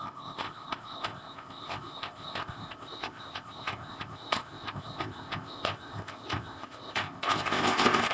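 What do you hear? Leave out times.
Epson L360 ink-tank inkjet printer printing a sheet: a steady run of clicks and whirring as the print head and paper feed work.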